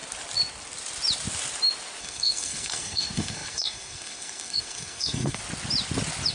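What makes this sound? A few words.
bird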